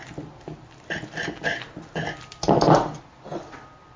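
Wire balloon whisk working a thick flour-and-egg batter in a clay bowl: soft, irregular strokes, with one louder clatter near three seconds in.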